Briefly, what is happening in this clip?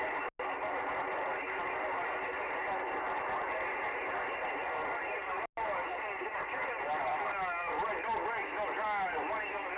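Galaxy CB radio receiving a crowded channel: garbled, unintelligible voices and warbling whistles over steady, thin-sounding static.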